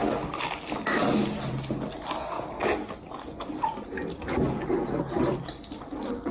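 A person biting and chewing dumplings close to the microphone, with a few short clicks from the chopsticks and a metal spoon.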